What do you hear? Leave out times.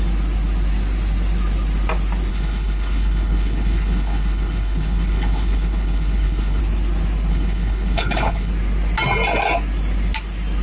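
Fenugreek seeds frying in hot oil in a pan, a faint steady sizzle over a constant low hum.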